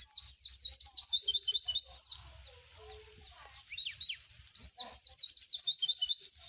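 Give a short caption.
A white-eye (pleci) singing long phrases of rapid, high twittering notes, one after another with short pauses between.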